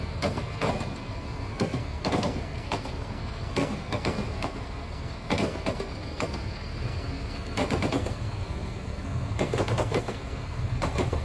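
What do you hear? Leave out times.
Kerala temple fireworks (vedikettu) going off in a continuous barrage: aerial shells and crackers bursting in rapid, irregular bangs and crackles over a steady low rumble.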